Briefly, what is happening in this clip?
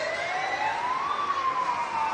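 Fire-truck siren wailing, rising and falling slowly in long sweeps.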